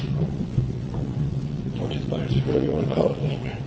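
Room tone of an old lecture recording: a steady low hum and hiss. There is a brief noise right at the start, and faint indistinct scuffs and a low murmured voice about two to three and a half seconds in.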